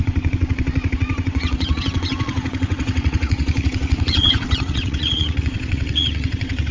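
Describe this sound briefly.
An engine running steadily nearby, giving an even low drone throughout.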